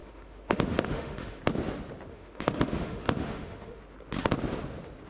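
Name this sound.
fireworks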